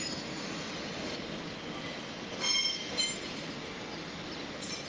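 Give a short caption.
A train rolling by on the rails, its wheels squealing on and off with high-pitched screeches.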